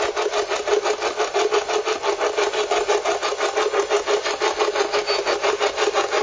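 Ghost-hunting spirit box scanning through radio stations: a rapid, even chopping of radio static with a steady tone underneath.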